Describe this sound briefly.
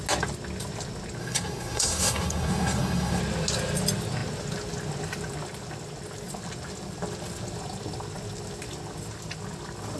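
Pork chops and potatoes simmering in sauce in a metal wok: a steady bubbling.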